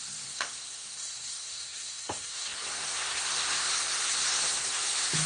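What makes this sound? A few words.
frying pan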